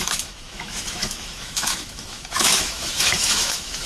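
Bursts of rustling and scuffling with sharp clicks, loudest past the middle.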